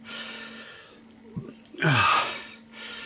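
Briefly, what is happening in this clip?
A man gasping and breathing hard from the burn of ghost pepper chilli.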